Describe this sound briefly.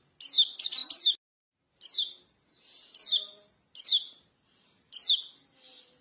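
Young yellow white-eye (kecial kuning) calling for its parents.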